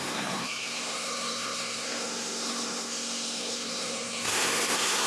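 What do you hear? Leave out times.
Electric jigsaw cutting an acacia board along the outline of an axe handle: a steady, even motor-and-blade tone in several short stretches.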